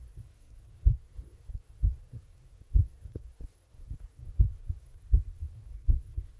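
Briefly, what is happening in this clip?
A person's heartbeat picked up through an analogue stethoscope by a lavalier microphone fitted into its tubing.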